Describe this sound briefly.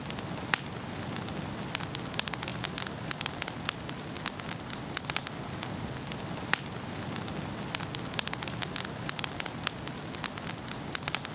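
Steady low hiss with many irregular crackles and pops throughout.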